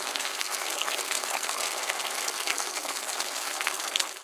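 Goat curry bubbling and sizzling in its pot, a steady crackling hiss that cuts off abruptly near the end.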